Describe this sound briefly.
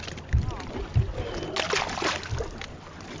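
A few dull knocks of handling.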